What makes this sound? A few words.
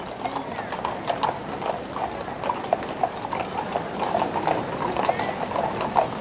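horse hooves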